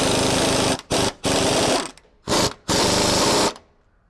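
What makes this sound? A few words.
impact wrench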